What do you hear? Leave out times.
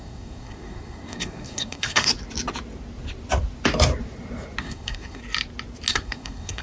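Scattered small clicks and taps of plastic and metal at irregular intervals, with a couple of louder knocks: hands fitting M3 nuts and screwing bolts into a 3D-printed plastic battery adapter.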